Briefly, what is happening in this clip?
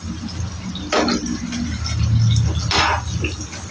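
A perforated steel skimmer clinking, knocking and scraping against a non-stick frying pan as malpua are turned and lifted out of hot oil. The knocks are scattered.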